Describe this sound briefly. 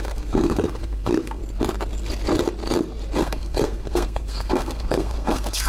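Hard clear ice being bitten and chewed close to the microphone: a dense, continuous run of sharp crunching and cracking.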